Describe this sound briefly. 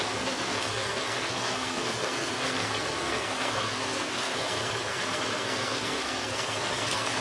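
Chicken and whole tomatoes simmering in water and oil in a karahi, the liquid bubbling with a steady hiss.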